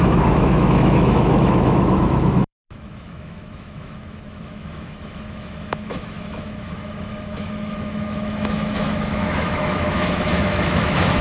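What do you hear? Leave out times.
A class 418 diesel locomotive's engine running as it pulls past close by, with steady low engine tones.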